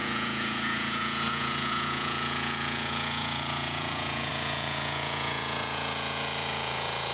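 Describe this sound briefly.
Chevrolet Z71 pickup's V8 revved hard during a burnout.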